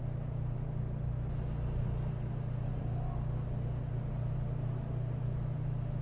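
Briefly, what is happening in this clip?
A vehicle engine running with a steady low drone that does not change throughout.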